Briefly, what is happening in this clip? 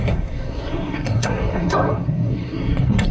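Irregular metal clinks, taps and knocks as a John Deere 410 backhoe's diesel injection pump is handled and worked at its mount on the engine, with a few sharper knocks now and then.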